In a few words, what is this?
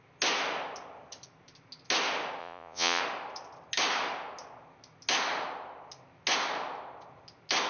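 carbine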